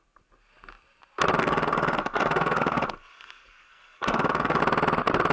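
Gel ball blaster firing on full auto: two long bursts of rapid shots, each under two seconds, the first about one and a half seconds in and the second about four seconds in.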